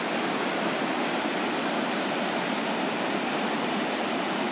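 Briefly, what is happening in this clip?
Steady rushing roar of a rain-swollen river in flood, a torrent of muddy water.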